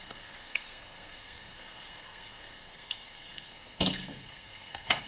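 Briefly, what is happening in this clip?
Breaded potato croquettes deep-frying in vegetable oil: a steady sizzle with scattered crackles and pops.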